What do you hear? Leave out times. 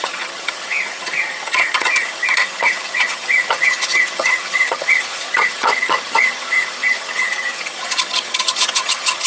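Irregular metal clicks, clinks and rattles of bolts and a steel flat-bar bracket being handled and fastened onto a wooden speaker cabinet, with short runs of rapid ticking.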